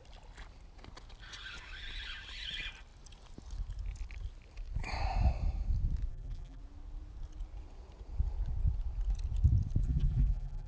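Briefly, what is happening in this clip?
Wind buffeting the microphone in uneven gusts, with a spinning fishing reel being cranked in short spells, including while a fish is on the bent rod.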